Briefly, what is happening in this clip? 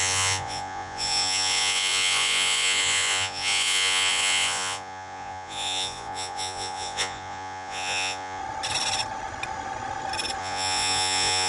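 Wood lathe spinning a wooden spindle while a hand-held turning chisel cuts it. A scraping hiss of shavings comes and goes with each pass of the tool, over a steady hum.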